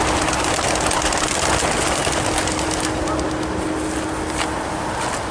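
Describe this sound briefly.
A large flock of racing pigeons flying low overhead.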